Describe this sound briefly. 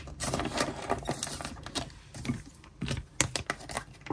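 Photocards and plastic binder sleeves being handled: a steady run of soft crinkles, taps and clicks.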